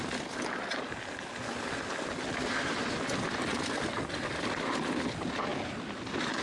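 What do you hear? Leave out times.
Mountain bike rolling fast over loose dirt and gravel, heard from a handlebar-mounted camera. Tyre noise and wind rushing over the microphone run throughout.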